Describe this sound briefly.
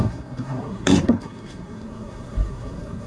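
Pliers gripping and pulling old staples out of wooden floor joists: irregular sharp clicks and knocks of metal on wood.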